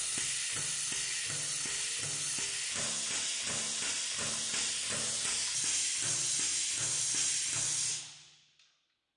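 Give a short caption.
Pumped oil-dispensing system feeding engine oil through a metered dispensing gun into the engine.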